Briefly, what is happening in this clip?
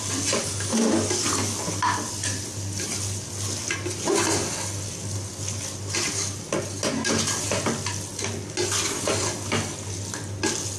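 Wooden spatula stirring mutton bones through sizzling masala in a pressure cooker: irregular scrapes and knocks against the pot over a steady frying sizzle.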